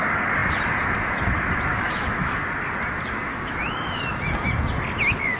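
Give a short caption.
Departing Class 43 HST fading steadily into the distance, its running noise dying away into a low rumble.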